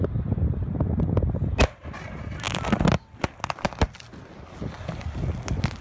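Sodium metal exploding in pond water: a sharp bang about one and a half seconds in, then a quick run of cracks and pops over the next two seconds and one more crack near the end. Wind buffets the microphone throughout.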